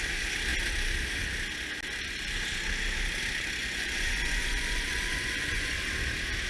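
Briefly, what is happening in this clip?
Go-kart motor running at racing speed on a flying lap, its pitch rising again and again as the kart accelerates out of the corners, over heavy low rumble on the helmet-mounted action camera.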